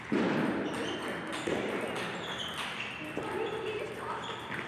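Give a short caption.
Table tennis ball ticking off paddles and the table in quick rallies.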